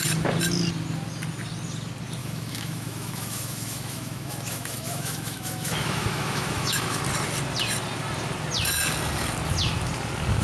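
Trowel clicking and tapping on concrete blocks during bricklaying with mortar, then outdoor background noise with a run of short, high, falling chirps.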